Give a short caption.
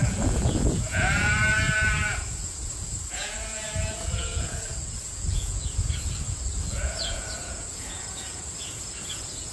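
Sheep bleating now and then, several long wavering bleats with pauses between.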